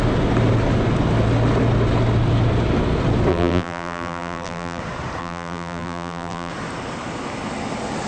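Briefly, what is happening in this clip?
Steady, loud low rumble of heavy vehicle engine and road noise behind a snowplow truck clearing a snowy highway.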